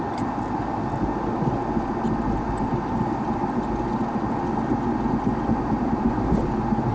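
Jet airliner's turbofan engines and rolling airframe heard from inside the passenger cabin: a steady hum with a low rumble as the plane moves along the ground.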